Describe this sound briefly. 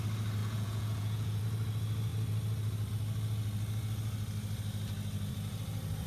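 Kawasaki Ninja ZX-6R 600cc four-cylinder engine idling steadily.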